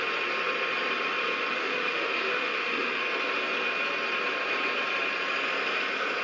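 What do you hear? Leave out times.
Radio-controlled scale construction machines running: a steady engine-like drone carrying a constant high motor whine.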